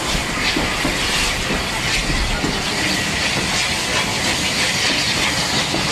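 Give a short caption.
A train of passenger coaches running past close by: a steady rumble of wheels on the rails with a rapid clatter of clicks over the rail joints.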